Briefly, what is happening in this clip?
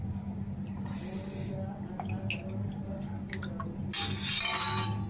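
Liquid poured from a steel ladle into a small glass tumbler, with light clinks of metal and glass, over a steady low hum.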